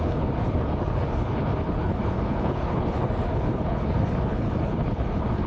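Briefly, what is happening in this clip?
Honda Foreman ATV running at a steady cruise on a sandy dirt trail, with steady tyre and wind noise over the engine.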